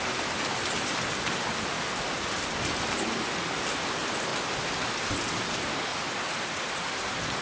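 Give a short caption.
Heavy rain falling steadily: a dense, even hiss with the sharp ticks of single drops.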